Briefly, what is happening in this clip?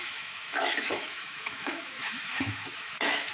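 Pork, onion and tomato sizzling as they fry in an aluminium pan, stirred with a metal spoon that scrapes and knocks against the pan again and again.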